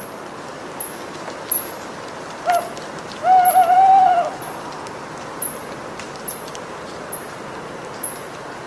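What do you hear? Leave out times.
An owl calls over steady dripping of rainwater from forest branches after rain.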